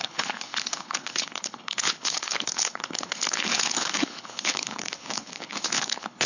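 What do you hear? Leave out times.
Plastic-foil snack bag crinkling and crackling as it is handled and pulled open.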